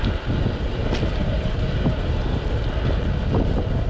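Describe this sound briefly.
Steady wind rushing and buffeting over the microphone of a camera riding along on a bicycle, with a constant low rumble underneath.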